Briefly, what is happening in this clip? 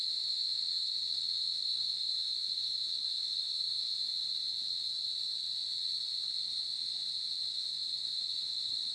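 Night insects in dense vegetation giving a loud, steady, high-pitched drone that never pauses.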